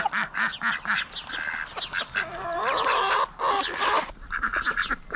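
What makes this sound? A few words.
rooster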